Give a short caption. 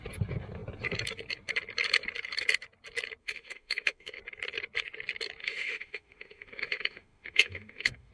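Clicks, rattles and scrapes of wire and car interior trim being handled as the wire is fished through behind the seats.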